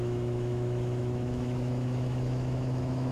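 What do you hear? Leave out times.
Mitsubishi Lancer Evolution IX MR's turbocharged 4G63 four-cylinder engine accelerating under way.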